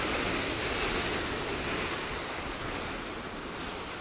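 Sea surf breaking and washing over the concrete tetrapods of a breakwater, a steady rushing surge that eases slightly toward the end, with wind rumbling on the microphone.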